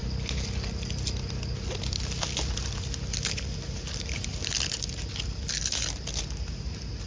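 Dry dead leaf crinkling and crackling as a long-tailed macaque handles it, in scattered small clicks with louder bursts of crackle about three and a half, four and a half and five and a half seconds in.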